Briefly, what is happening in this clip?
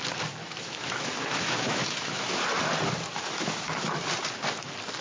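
A shovel scraping across a tiled floor and scooping piled household trash.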